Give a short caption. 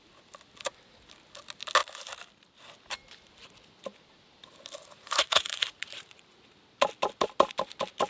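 Hands breaking a garlic bulb into cloves and peeling them, the papery skins crackling and tearing, with sharp clicks and knocks on a wooden cutting board.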